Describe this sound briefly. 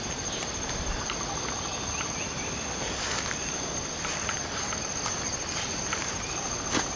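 Steady high-pitched insect chorus, cricket-like.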